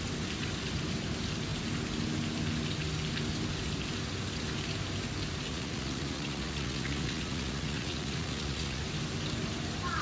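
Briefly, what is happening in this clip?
Steady outdoor background noise: an even hiss with many faint patters over a low hum.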